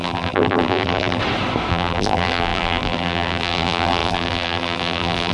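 Steady background hum with a few short knocks and handling noises from the fiberglass hood scoop being held and moved.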